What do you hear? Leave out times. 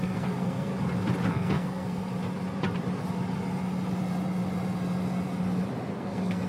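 Hyundai crawler excavator's diesel engine running steadily with a constant hum as it works its hydraulics.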